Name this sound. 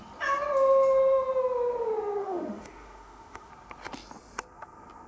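cat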